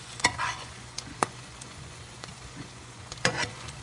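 A spatula scraping and tapping against a nonstick frying pan and a plate as slices of cooked omelette are lifted out, a handful of sharp clicks over a faint steady sizzle.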